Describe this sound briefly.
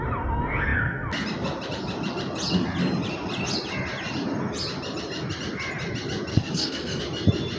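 A flock of small birds chirping.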